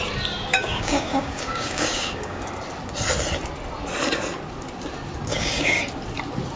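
A person eating hot boiled pumpkin: a string of short slurps and sucked-in breaths, with chewing between them.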